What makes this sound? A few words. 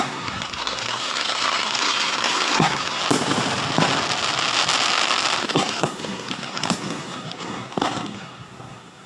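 fireworks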